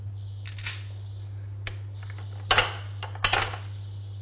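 Glass storage jars being handled and knocked on a counter: a couple of light clinks, then two louder sharp clatters a little under a second apart.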